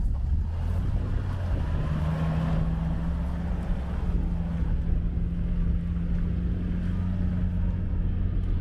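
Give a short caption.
4x4 off-road vehicle's engine running at steady high revs under load in mud.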